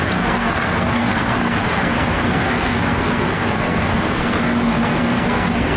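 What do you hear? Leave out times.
Fountain water jets splashing steadily into a stone basin, with a faint low steady hum underneath.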